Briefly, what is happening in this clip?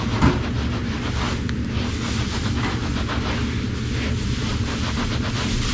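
A steady low mechanical rumble.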